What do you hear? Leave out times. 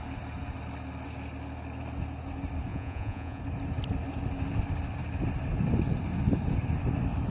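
Tractor diesel engine running steadily while driving a front-mounted reaper binder through standing wheat, growing louder as it comes closer.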